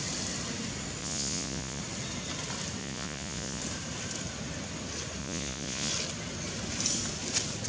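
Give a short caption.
Steady background rumble of road traffic, even and unbroken.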